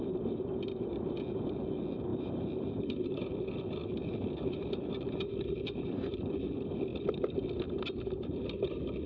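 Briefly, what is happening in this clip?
Mountain bike riding heard from its mounted action camera. Scattered rattles and scrapes come first.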